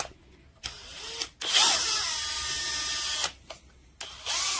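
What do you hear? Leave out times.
Cordless drill motor running with no load.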